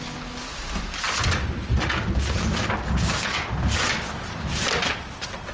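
The last plucked notes of an acoustic guitar ring out. Then, from about a second in, comes a run of irregular scrapes and rubs with a low rumble underneath, as an object is dragged across the guitar's strings and wooden body.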